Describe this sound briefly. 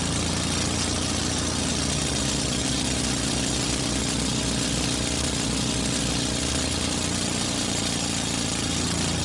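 A drill running continuously without stopping: a steady low mechanical drone with a noisy hiss above it.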